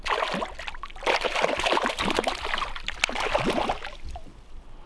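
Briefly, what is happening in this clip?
Hooked trout splashing at the lake surface while being played on a line.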